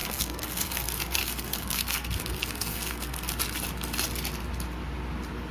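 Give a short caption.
Clear plastic wrapping crinkling and crackling as small perfume travel atomizers are handled and unwrapped from their sleeves.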